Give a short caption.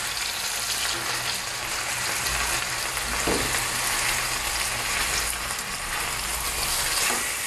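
Beef pieces sizzling steadily as they sear in hot oil in a stainless steel pan, with a few light knocks.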